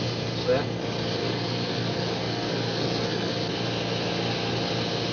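Steady low hum and hiss, with a brief snatch of a voice about half a second in.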